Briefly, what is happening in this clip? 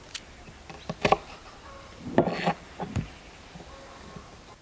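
Small kitchen knife peeling and cutting a raw potato on a wooden chopping board: scattered scrapes and taps of the blade.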